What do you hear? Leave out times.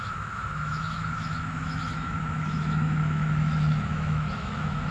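Chorus of many periodical cicadas, a steady high drone that holds one pitch without a break.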